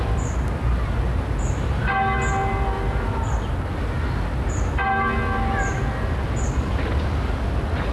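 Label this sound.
church bell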